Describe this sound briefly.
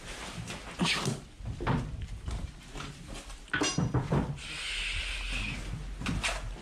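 Irregular wooden knocks and thumps as mud-caked, flood-damaged floorboards are pulled up and handled, mixed with the rustle of plastic debris sacks.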